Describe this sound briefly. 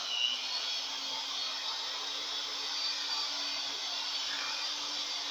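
Mondial electric hand mixer running steadily, its beaters whipping a thick cream of whipped cream, doce de leite and cream cheese in a bowl.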